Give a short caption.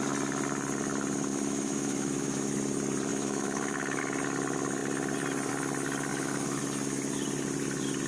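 An engine drones steadily, fading a little.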